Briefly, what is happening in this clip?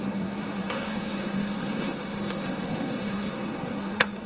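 Light rustling of a dry-yeast sachet being handled and tipped into the Thermomix bowl.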